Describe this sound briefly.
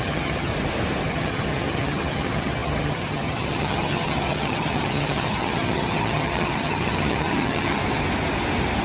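Rushing water from Inukai Falls and the swollen, rocky river below it: a loud, steady, even noise that shifts slightly in character a couple of times.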